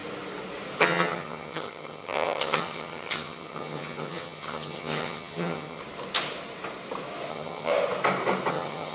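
Clatter of pallet and crate handling at a warehouse loading dock: a string of knocks and bangs, the loudest a sharp bang about a second in, with a brief high beep near the middle.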